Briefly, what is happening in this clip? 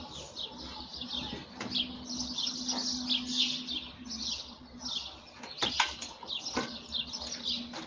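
Small birds chirping continually in quick, overlapping high chirps. A few sharp clicks and a faint low hum sound in the background.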